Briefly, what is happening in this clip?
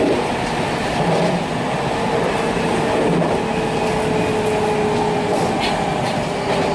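Electric commuter train running on the rails, heard from inside the front car, with scattered clicks from the wheels over joints and points. A motor whine slowly falls in pitch as the train slows into a station.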